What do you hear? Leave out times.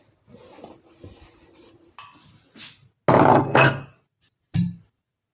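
Ceramic bowls set down on a kitchen counter.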